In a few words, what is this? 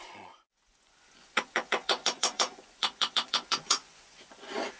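spoon and pan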